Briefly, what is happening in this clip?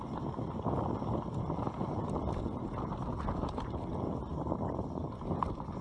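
YT Capra mountain bike ridden fast downhill on a dry dirt trail: the tyres rumble over the ground and the bike rattles steadily, with a few sharp clicks, and wind buffets the microphone.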